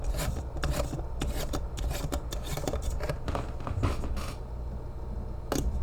Sound effects > Objects / House appliances
FOLYProp-Blue Snowball Microphone Lightbulb, Unscrew, Screw Nicholas Judy TDC
Unscrewing and screwing a lightbulb.